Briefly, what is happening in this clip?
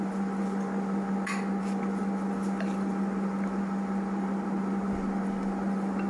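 A spoon clicking lightly a few times against a plastic container while dropping and spreading cake batter, over a steady low hum.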